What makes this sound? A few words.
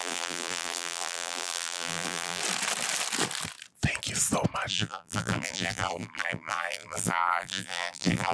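snack bag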